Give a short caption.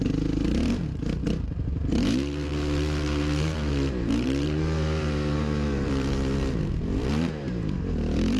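Suzuki RM-Z 450 dirt bike's single-cylinder four-stroke engine under way, its pitch rising and falling again and again as the throttle is opened and rolled off.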